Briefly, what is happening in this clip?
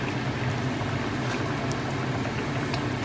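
A pot of humba, braised pork leg in dark soy braising sauce, simmering on a stovetop: a steady bubbling with many small pops over a low steady hum.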